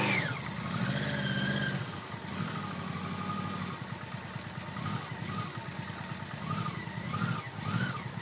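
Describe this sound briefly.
Yamaha VMAX1200's V4 engine idling steadily.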